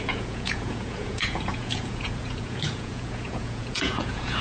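A person chewing a mouthful of food: soft wet mouth clicks and smacks, with a few louder ones scattered through.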